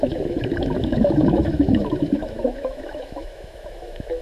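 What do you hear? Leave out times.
Muffled water sloshing and gurgling, heard through a camera held underwater while a snorkeler swims. The noise swells and fades, with a few sharp clicks and knocks.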